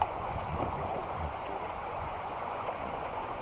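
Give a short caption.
Creek water splashing and rushing around a kayak as it is paddled, with a few sharp knocks.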